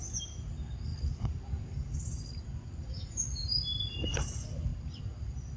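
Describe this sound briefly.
Wild birds chirping, short high calls scattered throughout, over a steady low rumble. A few sharp clicks cut through.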